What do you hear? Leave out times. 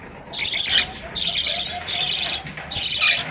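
Budgerigars chattering: a steady stream of short, rapid chirps.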